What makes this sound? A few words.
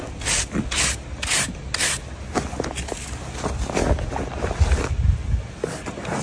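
rasp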